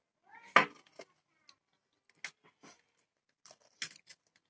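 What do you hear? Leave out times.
A metal spoon clinking and scraping in a small steel bowl: irregular short clicks.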